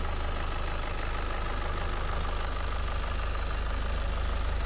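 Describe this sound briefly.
Hyundai County minibus's 3.9-litre four-cylinder common-rail diesel idling steadily.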